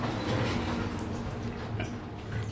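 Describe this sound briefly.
MontgomeryKONE traction elevator car with its doors closing: a steady low hum.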